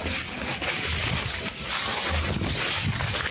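Wind buffeting the microphone: a steady rushing hiss with low thumps every second or so.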